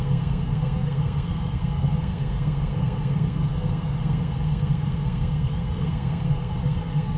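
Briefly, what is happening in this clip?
Steady rumble of a wide, low river waterfall, whitewater pouring over the falls, heaviest in the low range.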